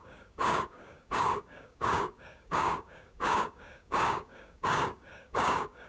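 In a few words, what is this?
breathing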